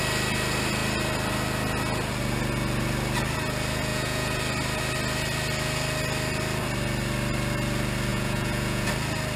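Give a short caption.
Regon R1 firewood processor running steadily as it saws and splits logs. Its machine note shifts under load several times, with a few sharp knocks of wood.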